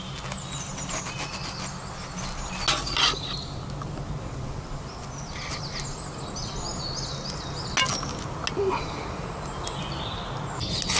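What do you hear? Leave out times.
Sharp, separate clinks and taps of a knife against a metal skewer and wooden chopping board as grilled chicken is pushed off the skewer, with birds chirping in the background.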